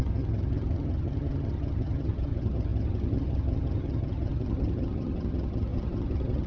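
Clark forklift engine running at a steady idle while driving the hydraulic pump, which the owner thinks still needs priming after a lift cylinder install. A steady hum joins about two thirds of the way through.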